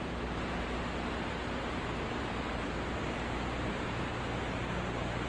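A steady, even hiss with a faint low hum beneath it, the noise of an old, worn soundtrack; no distinct engine or event stands out.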